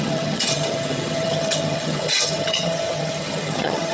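Light metal clinks and knocks, about six scattered sharp strikes, the loudest about two and a half seconds in, over a faint steady hum.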